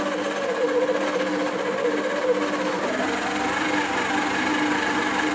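Electric stand mixer running steadily at low speed, its motor giving a constant hum, mixing flour and water into bread dough at the first stage of kneading.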